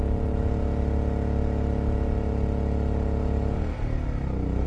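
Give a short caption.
A small engine running steadily with a low rumble.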